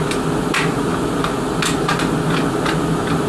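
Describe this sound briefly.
Scattered light clicks and ticks of small gun parts being handled and fitted into a polymer rifle stock.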